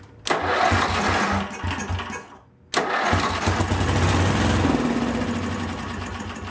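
Sears garden tractor engine on choke, cranked with its electric starter just after a carburetor rebuild. A first try of about two seconds dies away; about three seconds in, a second try starts suddenly, the engine fires and runs briefly, then fades out near the end.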